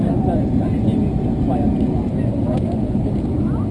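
A steady low rumble, with faint voices of people talking in the background.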